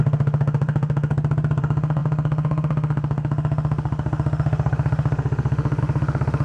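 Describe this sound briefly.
1971 Honda CB350's air-cooled parallel-twin engine firing up and running steadily on its own. It is running mainly on the left cylinder with the right one barely firing, which the owner puts down to that side being flooded or its fuel mixture being far off.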